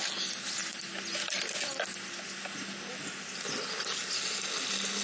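Small wood fire crackling, with irregular sharp pops and snaps; the loudest comes about one and a half seconds in.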